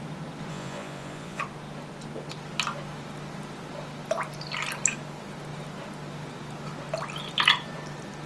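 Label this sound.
dripping water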